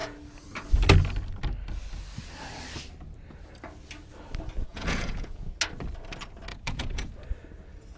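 A wooden chicken-coop door being pushed open and shut, with irregular knocks, clunks and rattles and a scraping of about a second and a half, one and a half seconds in; the loudest knock comes about four and a half seconds in.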